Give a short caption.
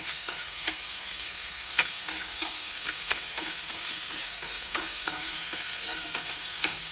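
Shrimp and pork pieces sizzling in a frying pan, a steady hiss.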